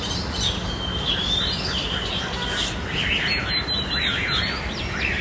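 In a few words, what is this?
bird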